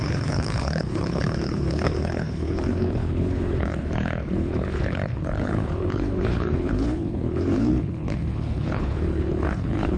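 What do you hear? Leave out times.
Race quad (ATV) engine running hard.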